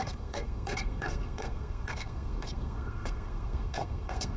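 A metal spoon clinking and scraping against an aluminium camping pan while stirring baked beans and sausages: about a dozen light, irregular clinks.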